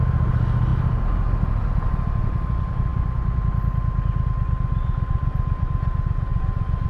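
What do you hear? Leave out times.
Triumph Speed Twin's parallel-twin engine running under way, heard from the bike with road and wind noise.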